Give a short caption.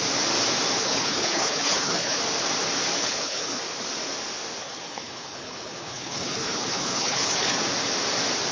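Sea water rushing past the hull of a moving cruise ship, a steady hissing rush that rises and falls slowly in long swells.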